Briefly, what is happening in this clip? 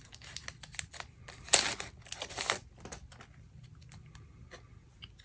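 Shiny foil wrapper of a Panini Mosaic basketball card pack being torn open and crinkled by hand.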